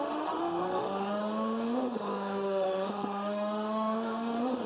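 Renault Clio RS N3 rally car's two-litre four-cylinder engine pulling at high revs, heard from inside the cabin: the pitch climbs, dips about two seconds in as it shifts up, then holds steady. A few sharp knocks cut through the engine note.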